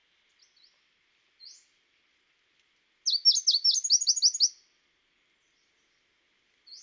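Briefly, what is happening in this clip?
A songbird singing.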